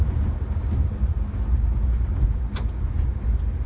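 Steady low rumble of engine and road noise inside the cabin of a large vehicle, probably a bus, moving at freeway speed, with one short click about three seconds in.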